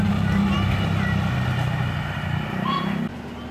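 A motor vehicle's engine running close by, loudest at first and fading steadily as it moves away, then dropping off suddenly a little before the end. Faint voices can be heard behind it.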